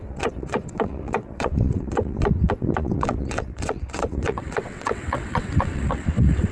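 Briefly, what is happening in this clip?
Kitchen knife chopping garlic cloves on a wooden cutting board.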